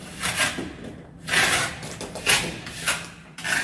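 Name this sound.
trowel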